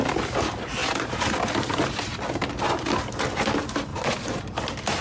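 A thin craft sheet crinkling and rustling as it is handled, with many small irregular crackles.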